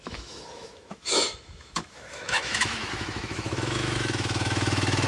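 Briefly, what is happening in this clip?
A few sharp knocks.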